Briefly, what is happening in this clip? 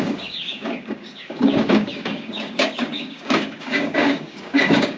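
Wire rabbit cage rattling and clinking in irregular bursts as it is handled, with a bird chirping in the background.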